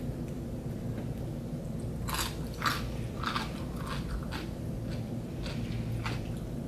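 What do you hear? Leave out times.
Close-up chewing of cucumber pieces.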